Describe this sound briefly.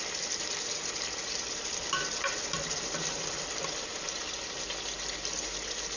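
Meatballs frying in hot grease in a pan with a steady sizzle. Now and then a utensil clicks sharply against the pan as they are stirred.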